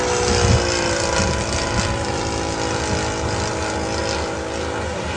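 Saito 100 single-cylinder four-stroke glow engine of a radio-controlled model plane running in flight, a steady pitched drone overhead. The note fades out about four and a half seconds in.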